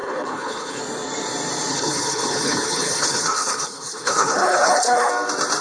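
Diesel-electric freight locomotives' multi-chime air horn blowing: a short blast at the start and a longer one about two-thirds of the way through. Between the blasts the locomotives run past, with wheels clattering over the diamond crossing.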